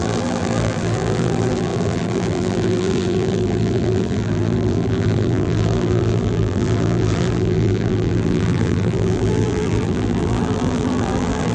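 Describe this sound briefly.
Engines of several dirt-track modified race cars running hard at once as they lap, their pitch rising and falling as they go on and off the throttle.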